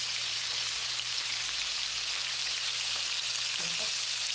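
Small whole fish shallow-frying in hot oil in a pan, a steady, dense sizzle.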